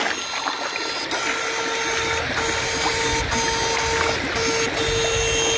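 Backpack electrofishing shocker giving off a steady mid-pitched electrical whine while current is sent through its two poles into the water. The whine starts about one and a half seconds in and cuts out briefly every second or so, with faint clicks at some of the breaks.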